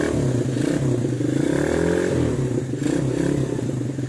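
125cc four-stroke ATV engine running just after an electric start, blipped with the twist-grip throttle so that its pitch climbs and drops back around the middle.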